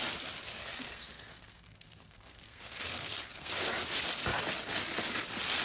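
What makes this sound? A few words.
plastic bag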